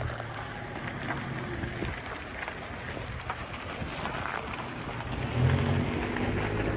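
Tour coach engine running, heard from inside, under a steady crackling hiss. The engine note grows louder about five and a half seconds in.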